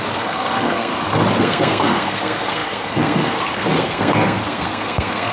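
Chicken in masala sizzling steadily in a frying pan while a spoon stirs it, with a few scrapes of the spoon against the pan. It cuts off suddenly near the end.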